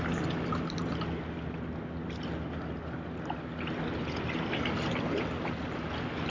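Seawater washing and trickling among the rocks of a jetty, with small irregular splashes.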